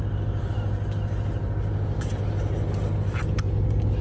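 Fishing boat's engine running steadily with a low hum, with a few short clicks after about two seconds.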